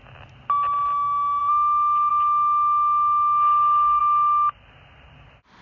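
Two-tone fire dispatch alert over a scanner radio: a steady beep for about a second, then a slightly higher tone held about three seconds, cutting off sharply. It has the thin sound of radio, with faint radio noise around it.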